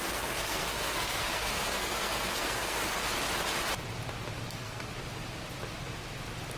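Heavy rain falling on a tent canopy overhead, a loud steady hiss. About halfway through it cuts abruptly to a quieter rain hiss over a wet street, with a low hum underneath.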